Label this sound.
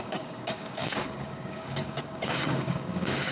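welding arc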